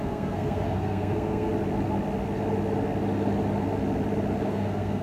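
A steady low mechanical hum from a running motor, with a low droning tone that settles in about half a second in.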